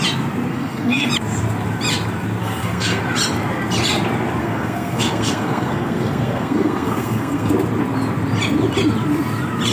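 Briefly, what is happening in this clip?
Pigeons pecking grain off a concrete floor.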